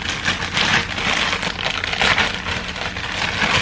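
Crinkly packaging rustling and crackling as it is handled, with louder crackles about one second and a little over two seconds in.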